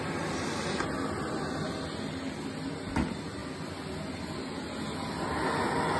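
Vacuum cleaner running steadily while it is worked over fabric sofa upholstery, with two short clicks about one and three seconds in, and the suction noise growing louder near the end.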